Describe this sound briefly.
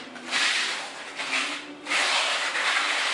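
Notched trowel scraping and combing tile adhesive across a concrete floor.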